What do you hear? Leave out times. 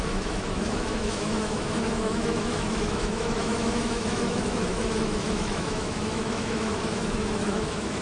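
Many honeybees buzzing as they fly in and out at the entrance of their hive: a steady, dense hum of wingbeats.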